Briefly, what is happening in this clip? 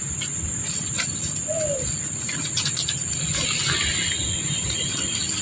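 Outdoor ambience: a steady high-pitched tone runs under scattered short rustles and clicks of dry leaf litter.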